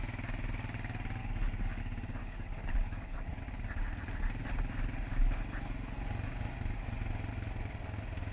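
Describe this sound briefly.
ATV engine running steadily as the quad is ridden along a rough dirt trail, with scattered small knocks and rattles over the bumps.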